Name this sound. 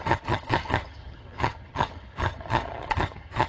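footsteps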